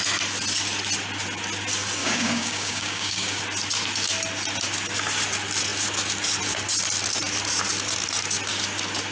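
A sheet of origami paper being handled and folded, with scattered crinkles and crease clicks. A steady low hum runs underneath.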